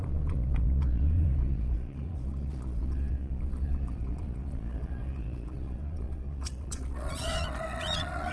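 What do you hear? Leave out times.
Otter pup squeaking and chirping in quick runs of short, high calls while suckling from a feeding bottle, over a steady low rumble.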